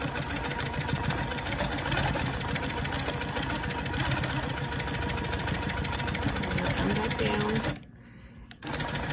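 Quilting machine stitching at speed along a ruler, its needle running a fast, even rhythm; it stops abruptly about seven and a half seconds in.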